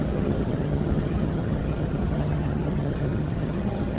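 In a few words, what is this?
tram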